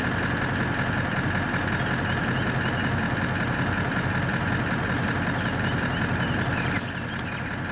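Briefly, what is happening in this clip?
Steady low engine drone, like a vehicle idling, with an even high-pitched buzz over it.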